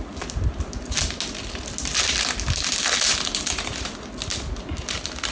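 Kinder Bueno wrapper crinkling and crackling as it is opened, in irregular crackles that are thickest and loudest about halfway through.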